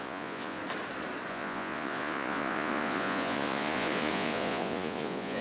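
Street traffic noise from a passing vehicle, swelling to a peak about three and a half seconds in and then easing off. A short click sounds about half a second in.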